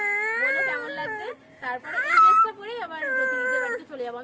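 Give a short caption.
A young child crying.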